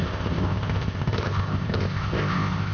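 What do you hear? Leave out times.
Enduro dirt bike engine running at low revs with short throttle blips, the pitch swelling and falling as the rider works the bike over a log.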